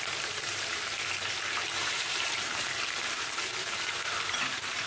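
Sliced onions sizzling steadily in hot oil in a frying pan, an even frying hiss.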